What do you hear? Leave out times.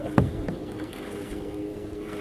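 Kayak being paddled with a double-bladed paddle: the blades dip and splash in the water, with several sharp clicks or knocks.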